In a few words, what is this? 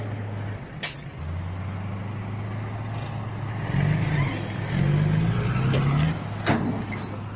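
dump truck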